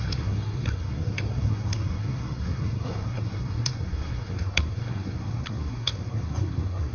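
Scattered sharp, crisp clicks, about one or two a second at uneven spacing, from breaking and chewing crunchy fried spiders, over a steady low rumble.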